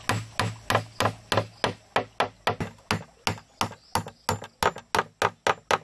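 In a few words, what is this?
wood chopping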